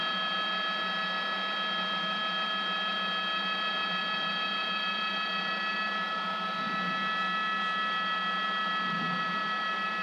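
Steady helicopter cabin noise picked up through a news helicopter's open intercom microphone: several unchanging high whining tones over a low hum and hiss.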